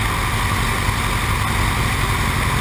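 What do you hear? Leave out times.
Single-engine high-wing light aircraft's propeller engine running steadily, mixed with wind rushing over a camera mounted outside on the wing strut, through the landing approach, touchdown and runway roll.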